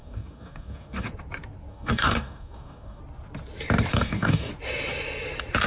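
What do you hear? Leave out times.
Plastic LEGO bricks being handled and pressed onto a baseplate: irregular sharp clicks and taps of plastic on plastic.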